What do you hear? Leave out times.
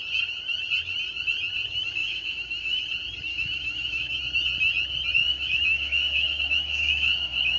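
A dense chorus of many frogs calling at once from a marsh: a continuous, high-pitched mass of overlapping calls with no break. It is a breeding chorus of males calling for mates.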